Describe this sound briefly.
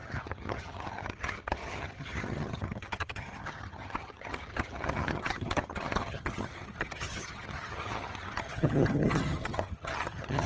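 Hockey skate blades scraping and carving on pond ice, with many quick taps of an Easton hockey stick blade on the puck and ice as the player stickhandles.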